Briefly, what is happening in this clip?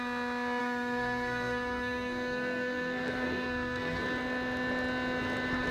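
Model aircraft's motor and propeller running steadily, heard from on board: one even, droning pitch held almost constant throughout, over a light rush of air.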